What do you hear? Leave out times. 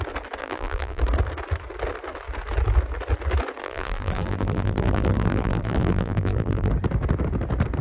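Wind buffeting the microphone from a moving train's open window, a loud rushing crackle over the train's low running rumble.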